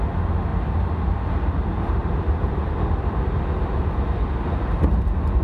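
Steady low rumble of a car on the road, with engine and tyre noise heard from inside the cabin.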